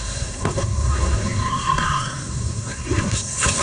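A single sharp knock about half a second in, then a few lighter clicks near the end. A faint voice calls briefly in between.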